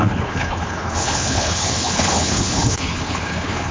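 Amtrak passenger train at a platform with a steady low rumble, and a loud burst of compressed air hissing from the train for about two seconds, starting about a second in and cutting off abruptly.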